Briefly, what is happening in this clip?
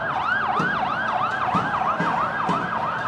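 Siren of a police water cannon truck sounding a fast yelp.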